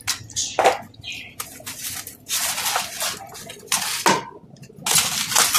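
A foil-lined metal roasting tray being handled and slid into an oven: aluminium foil crinkling and rustling in bursts, with a few sharp metal knocks and clinks.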